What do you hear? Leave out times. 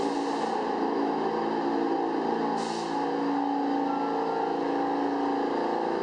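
R46 subway train running into an underground station: a loud, steady rumble and rattle of steel wheels on the rails.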